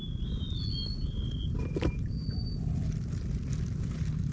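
Outdoor ambience: a low steady rumble under a few short, high whistled bird notes, most of them in the first half, with a single click about two seconds in.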